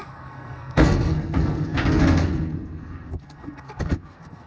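Rustling, rubbing handling noise with a low rumble about half a second in, lasting a second and a half, then scattered light clicks and knocks as hands work inside a generator's engine compartment near the battery.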